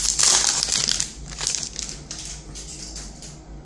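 Foil trading-card pack wrapper crinkling as it is handled and the cards are slid out, loudest in the first second or so, then fading to softer rustling.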